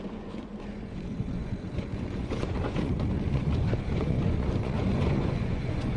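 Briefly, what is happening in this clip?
Trek Fuel EX 5 full-suspension mountain bike ridden along a dirt trail.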